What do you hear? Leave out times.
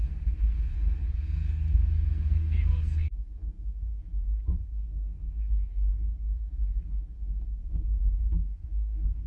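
A boat's 115 hp outboard motor running steadily under way.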